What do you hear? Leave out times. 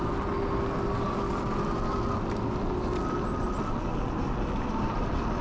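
Steady rushing wind and tyre noise of an electric bike riding along a paved street, heard through a handlebar-mounted camera's microphone.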